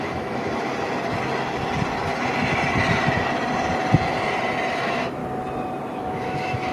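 Boeing 777-300 airliner on final approach, its jet engines heard from a distance as a steady rumble with a faint whine, with wind buffeting the microphone and a single thump about four seconds in.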